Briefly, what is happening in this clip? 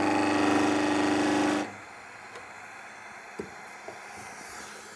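Skew chisel cutting into a spindle spinning on a wood lathe: the toe of the skew incises the shoulder where the square section turns round, to stop tearout.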